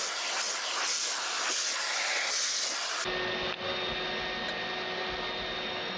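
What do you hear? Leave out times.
Vacuum cleaners running steadily: a continuous motor whine with the hiss of suction.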